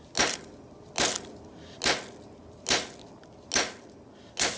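Claw hammer striking chunks of bismuth metal through a plastic bag to break them up: six sharp blows, evenly spaced a little under a second apart.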